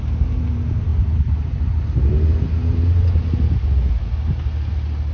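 Steady low rumble of a distant airliner's jet engines on the runway, with wind on the microphone.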